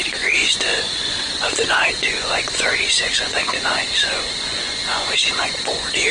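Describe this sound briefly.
A man whispering quietly in short, broken phrases.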